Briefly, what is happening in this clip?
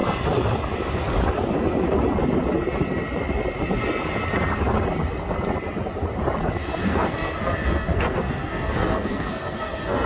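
Jet airliner engines running at close range, a loud steady noise with a faint high whine held through it, with some wind on the microphone.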